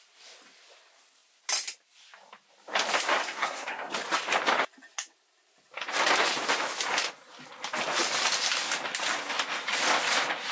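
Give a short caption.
Plastic vapor barrier sheeting rustling and crinkling in long stretches as it is handled and fitted.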